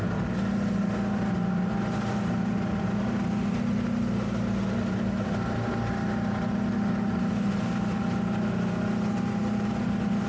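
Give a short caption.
Center-console towboat's outboard engine running steadily over a hiss of wind and water.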